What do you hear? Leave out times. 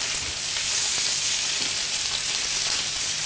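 Salmon steaks sizzling steadily on a hot grill as they are laid down one after another, with a few sharp clicks along the way.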